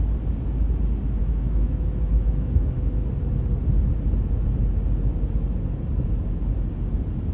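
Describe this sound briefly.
Steady low rumble of a car driving through a road tunnel: engine and tyre noise heard inside the cabin.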